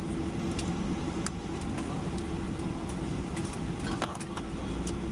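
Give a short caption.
Steady low engine rumble and hum heard from inside a moving vehicle, with scattered light clicks and rattles.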